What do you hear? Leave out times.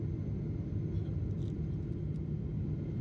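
Jet airliner cabin noise on the landing approach, heard from a window seat beside the engine: a steady deep rumble of engine and airflow with faint steady whining tones above it.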